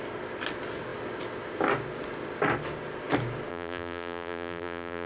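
A few soft taps and clicks from trading cards and packs being handled over quiet room tone, the loudest two about one and a half and two and a half seconds in.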